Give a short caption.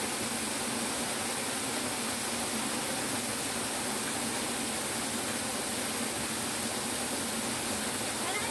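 Steady rushing of a rocky mountain stream, running evenly throughout.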